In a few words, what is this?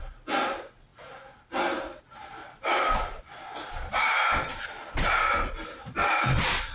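breathing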